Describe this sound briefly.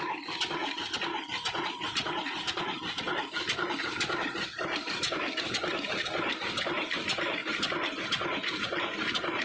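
Old Ruston stationary diesel engine running at a steady speed, beating in a quick, even rhythm.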